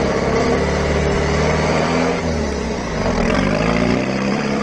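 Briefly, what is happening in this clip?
Land Rover Defender 90's engine pulling at low speed up a rocky track, revs rising and falling as it crawls, with tyres crunching over loose stone.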